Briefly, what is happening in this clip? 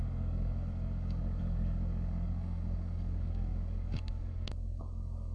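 Tractor diesel engine running steadily under load while pulling a mouldboard plough through dry soil: an even, low drone, with a few sharp clicks.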